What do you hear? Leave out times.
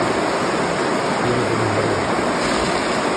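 Steady rushing of a mountain stream.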